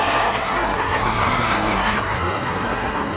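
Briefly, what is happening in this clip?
Jet roar from fighter jets flying overhead.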